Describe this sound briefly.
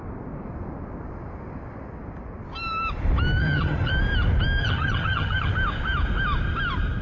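A gull calling.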